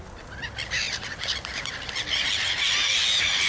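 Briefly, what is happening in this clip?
A flock of gulls calling.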